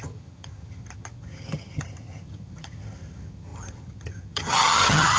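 Handheld hair dryer switched on about four seconds in: it starts suddenly and blows loudly, a dense rush of air with a whine over it and an uneven low rumble. Before that there is only a low electrical hum with a few faint handling clicks.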